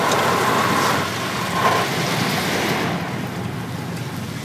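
Touch-free car wash spray jets hissing against the car's body and windows, heard muffled from inside the cabin, dying down after about three seconds. A thin steady whine runs under the spray for the first couple of seconds.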